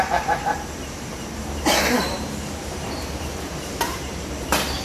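Badminton rally: a racket strikes the shuttlecock with a sharp click about four seconds in, and a second hit follows less than a second later. Earlier, a person's voice gives a short rapid burst and then a cough-like sound about two seconds in.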